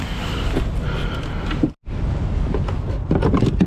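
Steady low rumble of wind on the microphone, cut by a brief dropout about two seconds in, with short clicks and rattles of fishing pliers and tackle being handled near the end.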